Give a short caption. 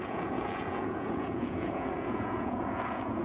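Jet engine noise of a HAL Tejas single-engine fighter in flight.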